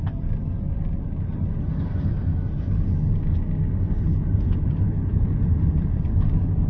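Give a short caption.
Low rumble of a Daihatsu Rocky 1.2's three-cylinder engine and its tyres, heard from inside the cabin while driving slowly.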